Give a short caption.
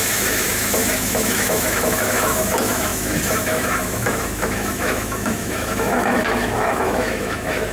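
Red sauce sizzling in a hot metal frying pan of oil and sautéed garlic over a gas flame, while a metal spoon stirs and scrapes it around the pan.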